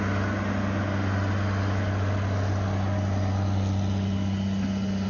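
John Deere 9200 articulated tractor's diesel engine running under load, a deep steady drone that holds one pitch, as the tractor passes close while pulling a disc harrow.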